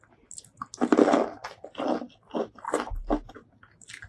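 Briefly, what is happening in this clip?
Close-miked eating: wet chewing and crisp crunching, bite after bite, of rice with sambal terasi and raw lalapan vegetables such as cucumber.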